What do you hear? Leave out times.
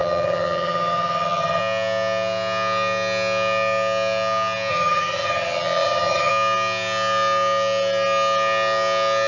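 Federal Signal Thunderbolt 1000T outdoor warning siren sounding a steady tone of two notes at once, held at a constant pitch. Its rotating horn makes the loudness swell and dip slightly as it turns. The siren is very loud and healthy.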